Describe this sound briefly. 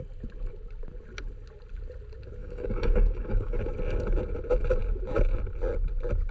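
Underwater sound through an action camera's housing.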